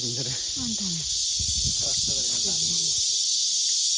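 A steady, high-pitched drone of summer insects in the trees. A voice talks quietly in short snatches over it during the first three seconds.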